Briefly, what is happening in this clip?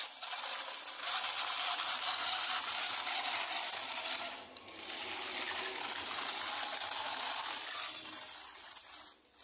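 Homemade remote-control car driving: its small battery-powered motors and wheels make a scraping, rattling noise over the ground that stops and starts several times.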